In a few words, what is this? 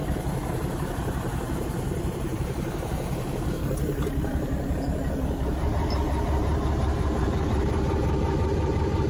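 truck engine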